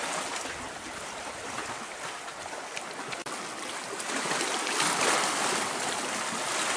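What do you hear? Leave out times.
Lake surf.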